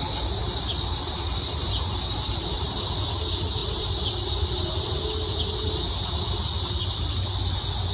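Steady, high-pitched chorus of crickets and other evening insects, with a faint low rumble underneath.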